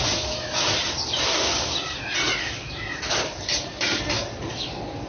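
Rake scraping over dry dirt in a run of short strokes, then a sharp knock about four seconds in, after which the scraping stops.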